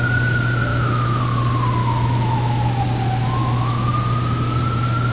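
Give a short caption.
A faint siren wailing.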